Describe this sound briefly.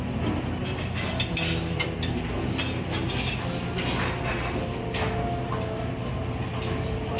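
Buffet restaurant room noise.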